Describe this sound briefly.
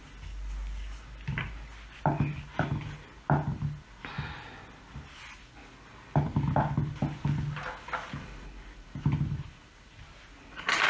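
Plastic fondant smoother and hands rubbing over fondant on a cake and knocking against its glass plate: a run of short, irregular taps and scrapes.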